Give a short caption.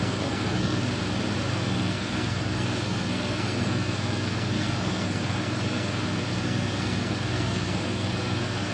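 Steady low drone of running industrial machinery, unchanging in level and pitch, with a few faint ticks now and then.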